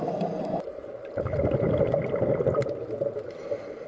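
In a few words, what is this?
scuba bubbles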